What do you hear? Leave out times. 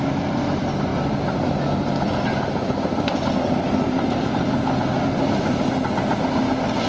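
Diesel engine of a tracked log loader running steadily as its grapple swings logs, with a few sharp knocks of log and grapple.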